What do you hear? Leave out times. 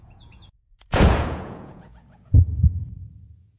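Birds chirping.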